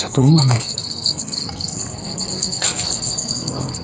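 Night insects, likely crickets, calling as a steady high chorus. A short murmured voice sounds in the first second, and there is a single click about three seconds in.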